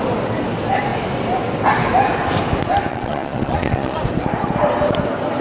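A dog giving a series of short yips and whines over the steady murmur of a crowd in a large hall.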